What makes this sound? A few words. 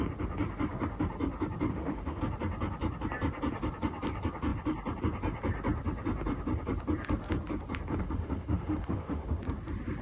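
dog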